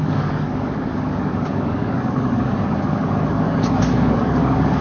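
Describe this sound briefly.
Road traffic on a city street.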